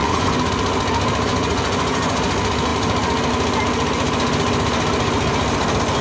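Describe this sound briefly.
Small motorcycle engine of a tricycle running steadily while riding, heard from the passenger sidecar.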